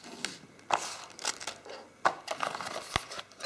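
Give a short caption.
Cardboard packaging and paper inserts rustling and scraping as they are handled, with scattered short clicks and taps.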